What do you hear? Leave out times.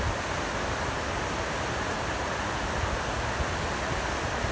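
Glacial meltwater stream rushing over rocks, a steady hiss of water.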